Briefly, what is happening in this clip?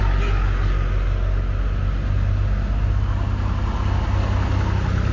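Vintage tractor engines running as the tractors drive past one after another, a steady low chug.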